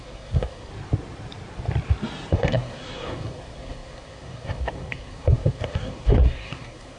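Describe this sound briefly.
Scattered soft knocks and thumps close to the microphone.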